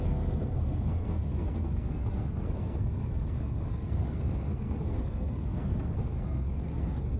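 Motorcycle cruising at steady highway speed, heard from the bike itself: a steady, low engine and wind noise with no changes in speed.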